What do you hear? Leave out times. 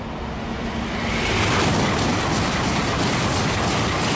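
A Shinkansen bullet train passes at speed on the adjacent track.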